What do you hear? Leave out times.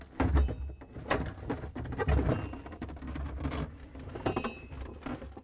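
A refrigerator's plastic rear cover panel being fitted back into the compartment. Irregular clicks, knocks and scraping of plastic on plastic as its bottom tabs are worked into place.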